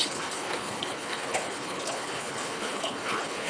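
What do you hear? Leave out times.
A dog mouthing and chewing a rubber ball: irregular scattered clicks of teeth on the ball.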